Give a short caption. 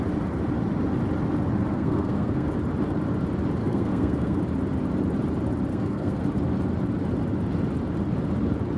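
Steady road and tyre noise heard inside a car cruising at freeway speed: an even low rumble.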